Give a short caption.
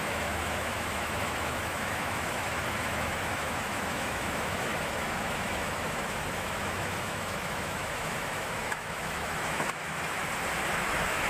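Heavy rain pouring steadily onto a street and pavement, a dense, even wash of noise.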